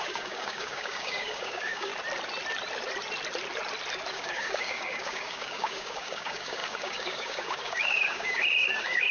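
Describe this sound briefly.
Birds chirping and singing.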